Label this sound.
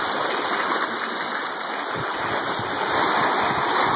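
ocean waves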